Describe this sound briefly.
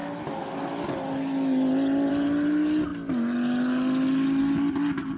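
Rally car engines at full throttle, the pitch climbing and dropping with gear changes and lifts off the throttle.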